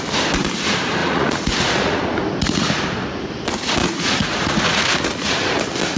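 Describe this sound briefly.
Fireworks display: aerial shells bursting in quick, irregular succession, dozens of sharp bangs. Several brief hissing stretches come between them.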